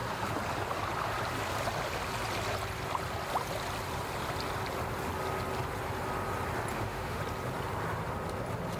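Suzuki outboard motor running slowly as the skiff idles in, a steady low hum, with two brief clicks about three seconds in.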